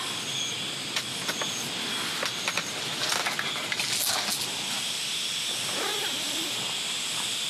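Steady, even hiss of water, with scattered soft ticks during the first three seconds and a brief rustle about three and a half seconds in. Faint short high peeps come about once a second near the start.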